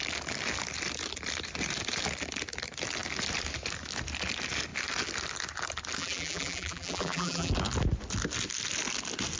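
Packaging being torn open and crinkled by hand, a continuous rustling crackle, with a few heavier thumps about seven and a half seconds in as items are handled.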